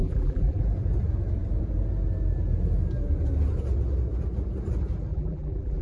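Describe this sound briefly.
Diesel engine of a Scania OmniCity double-decker bus idling at a stop, a steady low rumble.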